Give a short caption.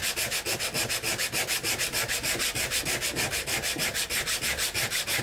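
Sandpaper worked by hand back and forth over the steel of an old Plumb axe head, scouring off rust.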